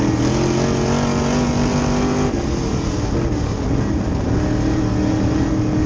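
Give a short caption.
Sportsman dirt late model race car's V8 engine, heard from inside the cockpit at racing speed. It revs up along the straights and falls off into the turns, rising and dropping in pitch several times.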